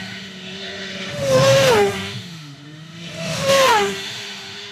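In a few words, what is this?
motorcycle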